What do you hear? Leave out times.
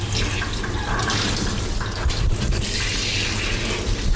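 Water spraying steadily from a handheld shower sprayer onto a dog being rinsed in a stainless steel grooming tub.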